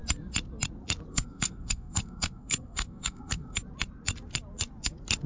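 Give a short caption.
A C-shaped steel fire striker struck again and again against a fire-striking stone, flint-and-steel style.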